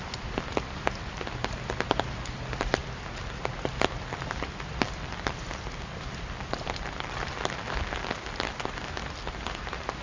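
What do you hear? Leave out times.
Rain falling on an umbrella.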